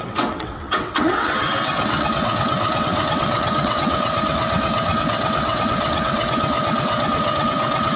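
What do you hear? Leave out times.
Kubota D950 three-cylinder diesel engine.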